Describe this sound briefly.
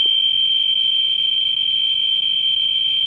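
Geiger counter's speaker sounding a continuous high-pitched buzz as its probe sits over a radium-painted toggle switch. The clicks come so fast that they run together into one steady tone, the sign of a high count rate from the radium.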